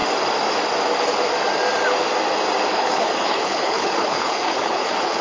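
Steady rushing of water pouring from culvert pipes into a pond, with a faint steady high tone above it.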